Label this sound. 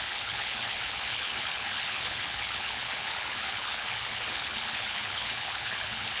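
frying chicken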